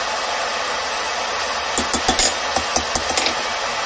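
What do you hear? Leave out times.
Light knocks and clicks of small rod tongs and a wooden mallet on a steel anvil as the tongs are tapped into shape.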